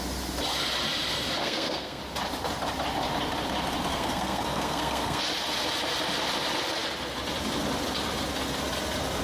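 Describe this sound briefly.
Pneumatic tank spinning and beading machine running as it forms a stainless steel drum: a steady machine hum and rumble.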